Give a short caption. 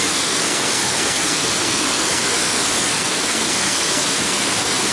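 Water raining steadily from the pipes of a pipe liquid distributor onto a steel grating during a water flow test: a constant rushing hiss of many falling streams.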